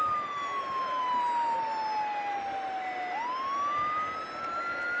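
A siren wailing: one tone slides slowly down, turns sharply about three seconds in, and climbs back up over about two seconds.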